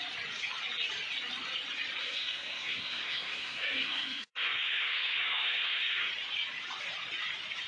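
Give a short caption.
Steady rainfall hiss.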